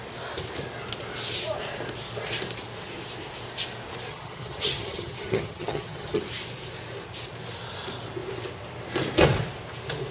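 Aikido training on mats: a string of short thuds, slaps and rustles from falls, footwork and heavy cotton uniforms, with some voices in between. The loudest thud comes just before the end.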